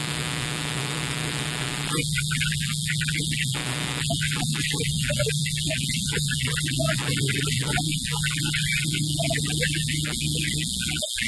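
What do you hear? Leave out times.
Steady low droning hum with many evenly spaced overtones.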